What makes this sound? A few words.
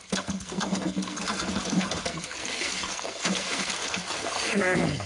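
splashing fish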